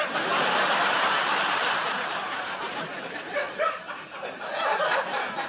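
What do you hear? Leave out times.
Sitcom studio audience laughing at a gag.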